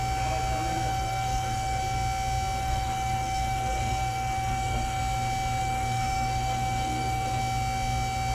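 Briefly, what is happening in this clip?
Steady mechanical whine on one unchanging pitch with its overtones, over a low hum, with a few faint knocks now and then.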